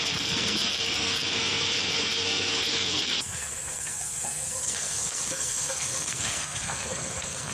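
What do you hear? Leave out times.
A compact Caterpillar excavator working under a steady high-pitched hiss.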